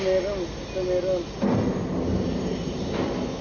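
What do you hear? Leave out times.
Steady mechanical noise from an Isuzu 3AD1 three-cylinder diesel engine.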